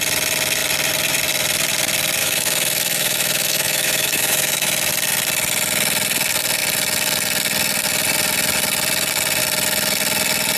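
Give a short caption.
Microcosm M89 miniature steam engine running steadily on steam from its small brass boiler, a continuous, even mechanical running sound with no change in speed.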